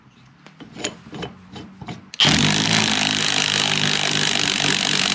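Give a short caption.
Cordless impact wrench driving the screw of a tie rod puller to pull a seized alternator rotor's shaft out of its bearing.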